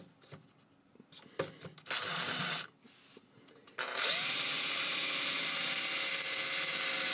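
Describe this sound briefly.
Electric drill drilling a hole into the lathe's bed casting through a clamped steel guide block.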